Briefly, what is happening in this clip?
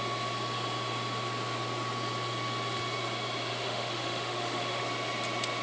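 Steady electrical hum and fan noise of a powered-up aircraft cockpit: a low hum under several thin, steady whining tones from the running avionics and their cooling fans.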